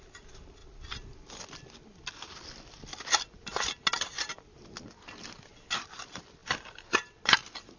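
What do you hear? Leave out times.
Stones and metal clinking, knocking and scraping in quick, irregular strokes.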